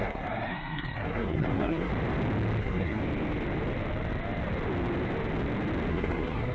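FPV quadcopter's 2206 brushless motors and propellers whining, picked up through the onboard camera's audio. The pitch rises about half a second in, then a rushing noise takes over, with a lower whine wavering up and down as the throttle changes.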